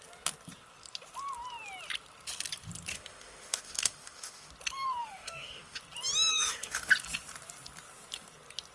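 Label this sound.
kitten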